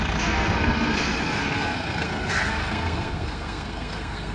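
Mahindra Bolero pickup's diesel engine running as the truck pulls away, with a brief hiss about two and a half seconds in.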